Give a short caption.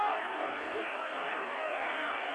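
Arena crowd at an ice hockey game: a steady din of many voices with scattered shouts, heard through an old, muffled TV broadcast soundtrack.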